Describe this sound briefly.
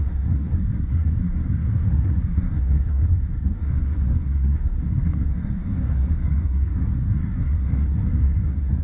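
Steady wind rush over the microphone from a Honda CB500X cruising at road speed, with its parallel-twin engine running underneath.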